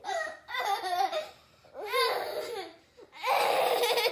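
Young girls laughing hard in several bursts, the longest a loud run of pulsing laughter near the end.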